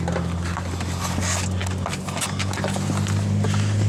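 Irregular footsteps and light taps on a paved road, over a steady low hum.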